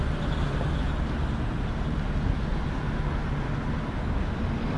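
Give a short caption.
1951 Buick Roadmaster's straight-eight engine running steadily with a low exhaust note as the car is driven slowly at low speed.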